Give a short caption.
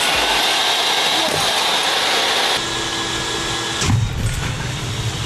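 Table saw running with a steady high whine.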